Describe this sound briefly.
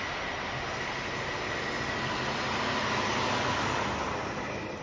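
Lockheed C-5 Galaxy's four turbofan engines at takeoff thrust: a screaming steady high whine over a broad jet rumble as the jet rolls, lifts off and climbs out.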